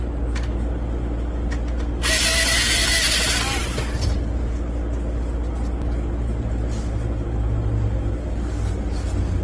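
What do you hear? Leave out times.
Cordless drill motor running steadily, with two louder, higher-pitched whining spells.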